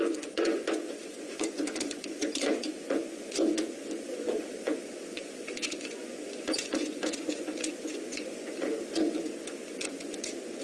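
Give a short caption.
Screwdriver working the terminal screws of a two-pole circuit breaker held in the hand, fastening the black and red wires, with irregular small clicks and rattles of the breaker and tool.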